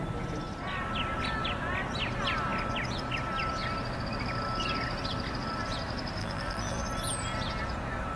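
Birds calling outdoors: a run of short chirps in the first half, then a high thin trill that stops near the end, over a faint steady tone and low wind-like rumble.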